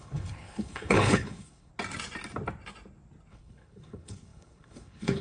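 Thin sheet metal being handled and worked by hand: a few separate light metallic clinks, rattles and scrapes, the loudest about a second in.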